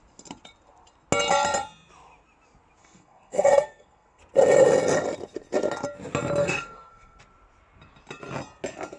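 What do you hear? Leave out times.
Stainless steel feeding bowl clinking, scraping and ringing as a rabbit shoves and knocks it about with its nose, in irregular bursts of clatter with short pauses.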